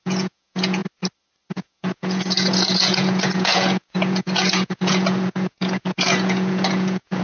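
Foil wrapper of an Upper Deck hockey card pack crinkling and tearing as it is opened by hand, densest in the middle with its sharpest crackle about three and a half seconds in. Under it a steady low electrical hum cuts in and out again and again.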